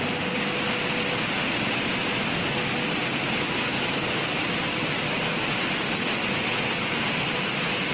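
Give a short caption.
Steady loud whooshing hiss of electric locomotive cooling blowers running, with a faint steady hum underneath.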